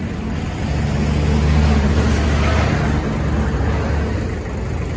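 Mazda Bongo's R2 2.2-litre diesel engine idling with a steady low drone, which swells louder from about a second in and eases back after about three seconds.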